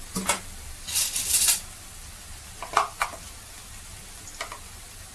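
Sliced onions frying in oil in an aluminium kadai, with a steady faint sizzle. About a second in comes a short, louder burst of sizzling and scraping as the spatula stirs, then a few sharp clicks of the spatula against the pan around three seconds in.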